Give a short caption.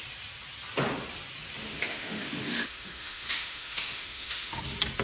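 Crayfish pieces deep-frying in hot oil, a steady sizzle.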